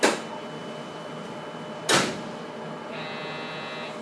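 Inside a JR Kyushu 811 series electric train car: a steady low hum of the train with short, sharp hisses of air, one just after the start and another about two seconds in, and a faint, brief high tone a little after three seconds.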